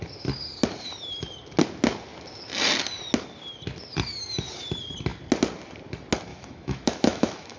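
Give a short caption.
A fireworks display: a rapid, irregular run of sharp bangs and cracks, some with a low rumble after them, mixed with repeated short whistles that fall in pitch.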